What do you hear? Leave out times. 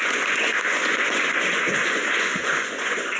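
Audience applauding.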